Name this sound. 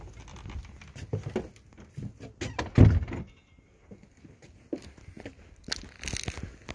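footsteps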